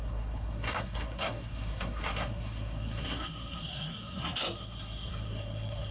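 JCB 3DX backhoe loader digging soil: a steady diesel engine hum with a handful of short clanks and scrapes from the backhoe bucket, the loudest about four and a half seconds in.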